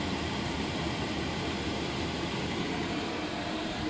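A 5 kW Chinese diesel air heater running, its blower fan giving a steady, even rush of air. Just cleaned of soot, it is running as it should.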